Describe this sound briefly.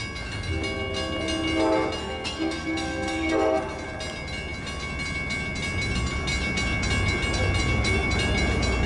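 Two EMD MP15AC diesel switcher locomotives (12-cylinder 645 engines) hauling a freight train.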